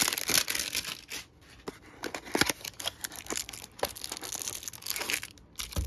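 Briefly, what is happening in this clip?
A cardboard trading-card hanger box being torn open and its plastic-wrapped stack of cards handled.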